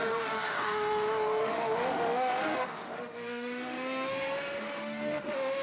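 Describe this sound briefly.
Mercedes 190 hillclimb racer's Judd V8 Formula 1 engine run hard uphill, its pitch rising and dropping back with each quick gear change. It is loudest as the car passes close and fades away as it climbs off.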